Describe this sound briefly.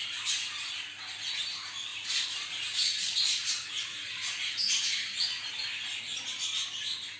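Many budgerigars in breeding cages chattering and squawking together: a dense, unbroken twitter with frequent sharp chirps standing out, the lively colony chatter that breeders play to bring budgies into breeding condition. A faint steady low hum runs underneath.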